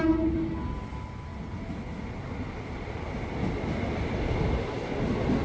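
Horn of an arriving KRL Commuter Line electric train (ex-JR 205 series) sounding once for about a second, followed by the steady rumble of the train running past along the platform.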